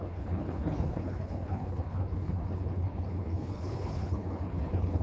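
Metro-Cammell M-Train electric multiple unit running, heard from inside the car: a steady rumble of wheels on rail with a deep hum, and a short faint high hiss about three seconds in.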